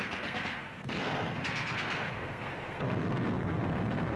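Battle sound on an old newsreel soundtrack: two long bursts of rapid automatic gunfire, then a louder, steady low rumble in the last two seconds.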